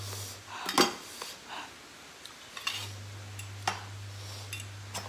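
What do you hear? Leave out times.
Metal fork clinking and scraping against a ceramic bowl as noodles are scooped.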